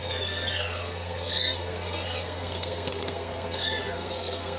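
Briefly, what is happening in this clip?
Bengal kittens mewing.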